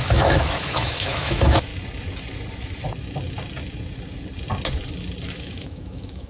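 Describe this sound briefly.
Kitchen cooking sounds: chopsticks clicking and scraping against a pot as instant noodles are tossed, with sharp taps and knocks over a low steady hiss.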